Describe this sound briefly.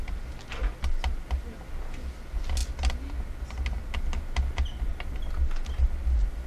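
A dozen or so scattered, irregular sharp clicks and taps over a steady low rumble.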